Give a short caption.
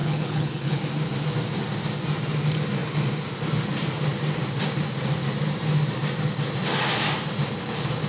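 Large mobile crane's diesel engine running with a steady low drone, with occasional clicks and rattles over it.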